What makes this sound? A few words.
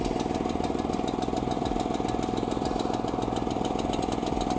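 small engine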